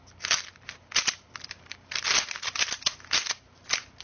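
QiYi Bullfight 3x3 speedcube being turned by hand: quick flurries of plastic clicks and clacks as the layers snap round, in several short runs with brief pauses between. A fast, smooth cube straight out of the box that the owner feels needs lube.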